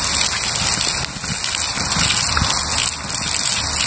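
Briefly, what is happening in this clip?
Water-soaked embers of a burned-out tree stump hissing and sizzling as steam rises.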